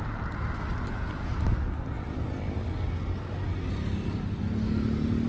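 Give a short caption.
Traffic on a nearby road.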